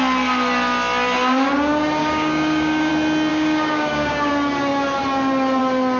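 Stationary spindle moulder running with a steady, high whine as a panel is fed past its cutter to mill a 45-degree bevel; the pitch dips and then rises about two seconds in, then sags slowly.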